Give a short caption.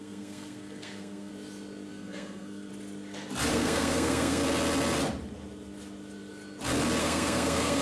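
Industrial four-thread overlock machine stitching along a fabric edge in three runs.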